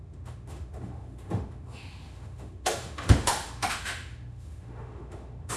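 Kitchen handling noise at a refrigerator: a few light knocks and clicks, then a cluster of sharp clatters with a dull thump about two and a half seconds in, as items are taken out and the fridge door is shut.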